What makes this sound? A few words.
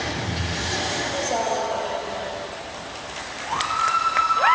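crowd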